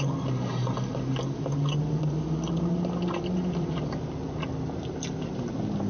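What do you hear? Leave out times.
A person biting into a sandwich and chewing it, with many small wet mouth clicks.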